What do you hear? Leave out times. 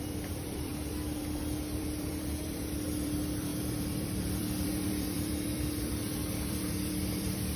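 Mobile misting robot running as it rolls along: a steady fan-like whoosh with a continuous low hum.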